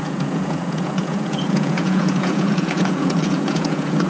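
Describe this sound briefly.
HO-scale model trains running on the track.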